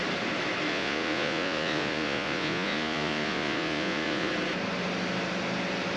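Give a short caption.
Wood-Mizer LT70 bandmill sawmill running steadily, its motor and band blade working a log.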